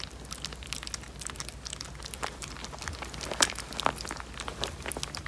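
Yorkshire terrier puppies lapping and smacking soft, runny pâté from a plate, their first weaning food: a faint, quick, irregular run of small wet clicks, with a couple of louder ones a little past the middle.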